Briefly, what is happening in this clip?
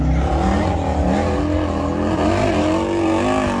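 Big-tire ATV engine revving hard and unevenly, pitch rising and falling over and over as it powers over obstacles.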